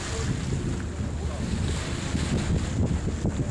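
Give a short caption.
Wind buffeting the microphone in gusts over the wash of sea water, with a faint low steady drone underneath.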